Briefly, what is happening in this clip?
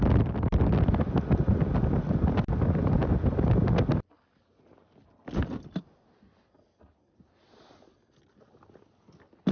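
Off-road side-by-side engine running as it drives over dirt and gravel, with wind on the microphone, in several cut-together stretches.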